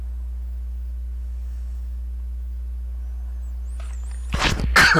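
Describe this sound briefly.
Steady low electrical hum on the recording, with a few faint mouse clicks.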